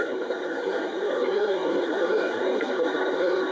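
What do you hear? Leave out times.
Barred owls hooting faintly.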